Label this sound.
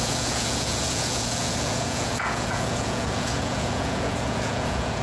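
mug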